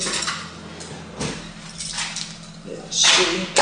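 Small hard objects clattering and knocking as someone rummages through a box by hand: a few scattered knocks, then a louder sharp knock near the end.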